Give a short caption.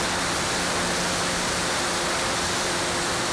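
Radio-control Extra 330L model airplane's motor and propeller running loudly, heard from the onboard camera with heavy wind rush.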